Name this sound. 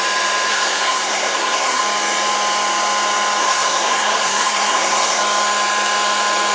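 hair dryer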